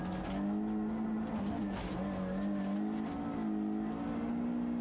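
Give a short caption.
Rally car engine heard from inside the cabin, driven hard on a gravel stage: the engine note holds high, drops sharply and climbs again several times as the driver brakes and changes gear. Frequent sharp knocks and rattles from gravel and bumps hitting the car.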